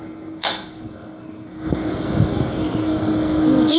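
A single sharp hand clap about half a second in, the second of the two worship claps given in prayer at a Shinto shrine.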